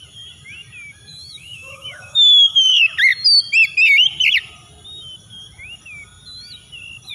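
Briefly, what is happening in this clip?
Male Oriental magpie-robin singing.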